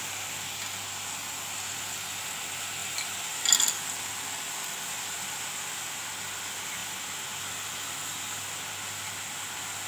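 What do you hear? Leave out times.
Mustard greens frying in a steel kadhai, a steady soft sizzle.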